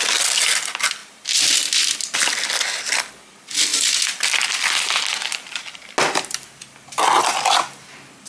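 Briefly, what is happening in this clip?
Crisp lettuce leaves rustling and tearing as they are picked by hand.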